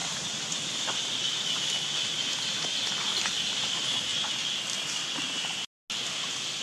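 Steady outdoor forest background: an even hiss with a constant high whine, dotted with faint small clicks and ticks. The sound cuts out for a moment about five and a half seconds in.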